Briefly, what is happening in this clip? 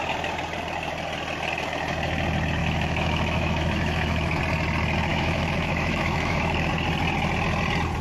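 Inboard diesel engine of a wooden ferry boat running at low speed while it comes alongside a pier.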